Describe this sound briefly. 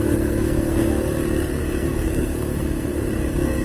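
Yamaha XT225's single-cylinder four-stroke engine running steadily while the bike rides a gravel road.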